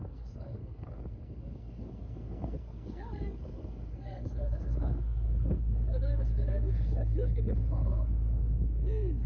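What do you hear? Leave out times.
Wind buffeting the phone's microphone over the steady rumble of a motorboat under way, with indistinct voices.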